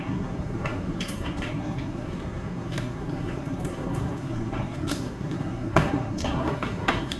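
A person chewing food quietly, with faint scattered mouth clicks and smacks that come more often toward the end, and a brief louder mouth or breath sound near the end.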